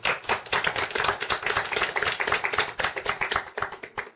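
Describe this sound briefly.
Small audience applauding.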